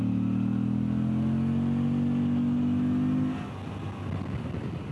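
Moto Guzzi V85 TT's air-cooled transverse V-twin pulling hard under acceleration, its note climbing steadily for about three and a half seconds, then quietening abruptly into a rougher, lower-level running as the throttle is rolled off.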